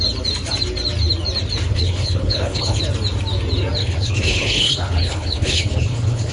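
Busy animal-market chorus: caged birds chirping rapidly and fowl clucking over a steady low hum, with one louder rising squeal about four and a half seconds in.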